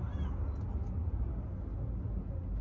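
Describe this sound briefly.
Penang Hill funicular car running on its rails, a steady low rumble heard from inside the cabin.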